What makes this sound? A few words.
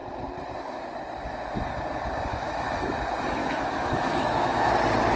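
truck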